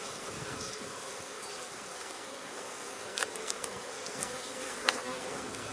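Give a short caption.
Honey bees buzzing over an open hive: a steady hum of many bees. A few light clicks stand out.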